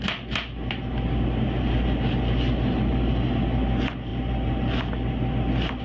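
A chef's knife chopping an onion on a cutting board: four quick strokes in the first second, then three single cuts about a second apart. Under them runs a steady mechanical hum, like a fan.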